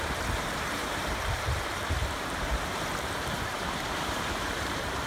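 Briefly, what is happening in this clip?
Shallow river flowing and rippling steadily over a stony bed.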